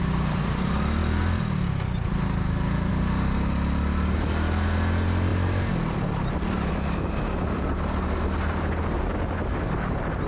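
Motorcycle engine running at road speed under wind rushing over the microphone. The low engine note shifts about one and a half seconds in and again around five and a half seconds in as the ride's speed changes.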